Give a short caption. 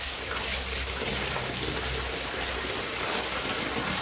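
Hands sloshing and rinsing greens in a plastic basin of water, with scattered splashes and knocks.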